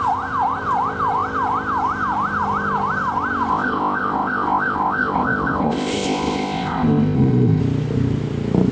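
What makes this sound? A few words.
police siren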